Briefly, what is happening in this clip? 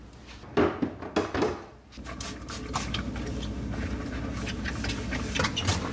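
Plastic storage bins and a refrigerator drawer being handled and set down: a string of clacks, knocks and rustles.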